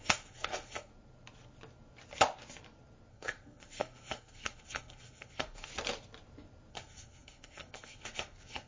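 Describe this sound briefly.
A deck of tarot cards being shuffled by hand: runs of quick snapping card clicks in several bursts.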